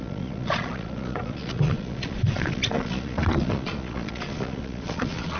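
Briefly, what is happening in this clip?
Handling noise from reeling in and landing a small fish at the bow of a boat: irregular knocks and rustles.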